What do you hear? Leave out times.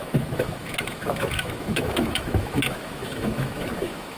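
Irregular knocks, taps and thumps on an aluminum fishing boat while a freshly landed coho salmon is handled in the landing net.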